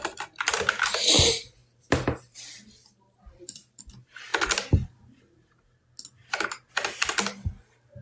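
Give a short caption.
Irregular bursts of typing on a keyboard.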